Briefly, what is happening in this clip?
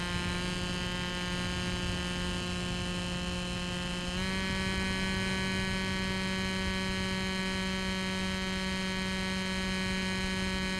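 Bixler 2's electric motor and propeller whining steadily, heard up close through the onboard camera.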